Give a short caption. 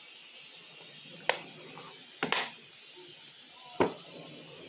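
Kitchen things being handled: a handful of short, light clicks and knocks.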